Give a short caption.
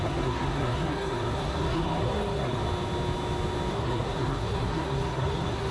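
Loud, steady machine hum and rush of air with several steady whining tones, like a large ventilation blower running.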